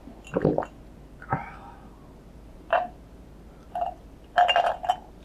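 Drinking from a glass pitcher: swallowing gulps and glass clinking, in a handful of short separate sounds, with a sharp click at the very start.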